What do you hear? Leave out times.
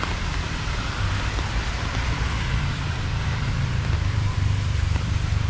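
Rainy outdoor ambience: a steady low rumble of road traffic under an even hiss of rain.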